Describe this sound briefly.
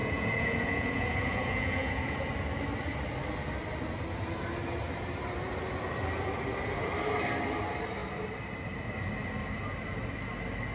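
Electric commuter train (Stadler FLIRT multiple unit) moving along an underground station platform: a steady rumble of the cars with a motor whine that rises in pitch and a high steady tone, echoing in the station hall.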